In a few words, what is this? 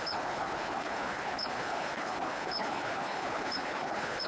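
animal chirp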